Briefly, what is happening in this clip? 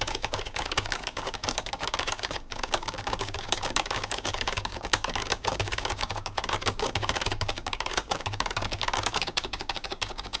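Continuous fast typing on a Razer Cynosa membrane keyboard: a dense stream of keystrokes.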